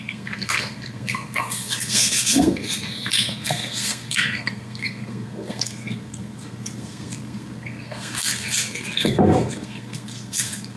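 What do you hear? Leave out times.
A person chewing and biting food up close, with irregular wet smacks and crunches of mouth sounds.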